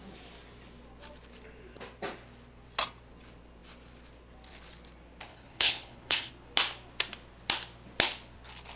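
Tteokgalbi mixture of ground pork and rice cake being slapped down hard by hand: a couple of lighter smacks, then a run of about six sharp slaps half a second apart. The slapping drives the air out so the meat binds together and turns tender.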